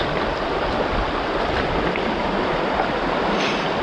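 River water flowing with a steady rushing sound, with a few faint ticks.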